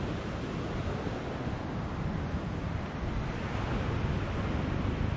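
Sea surf breaking on the shore, a steady wash of noise, with wind rumbling on the microphone.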